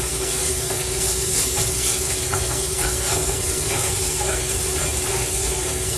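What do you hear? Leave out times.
Vegetables and flour sizzling in oil in a nonstick skillet, the flour browning for a gravy roux, while a whisk stirs through the pan with soft irregular scraping taps. The sizzle is a steady hiss.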